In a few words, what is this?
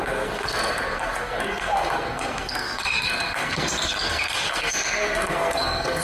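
table tennis ball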